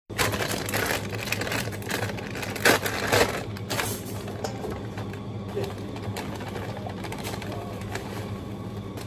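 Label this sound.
room tone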